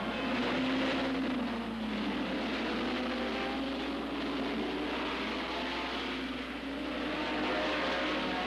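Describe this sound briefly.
Several racing car engines running at speed, Ford GT40s among them, their pitch rising and falling as they rev and pass.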